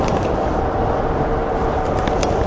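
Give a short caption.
Super73 RX electric bike riding along a paved street: steady wind and tyre-on-asphalt noise, with a drive hum whose pitch drifts slowly up and down with speed, and a few light clicks.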